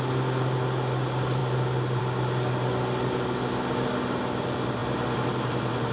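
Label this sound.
blower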